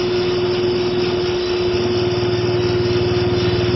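Steady room noise: a constant hum with hiss, joined from about halfway by a low, rapidly pulsing engine-like drone that grows louder.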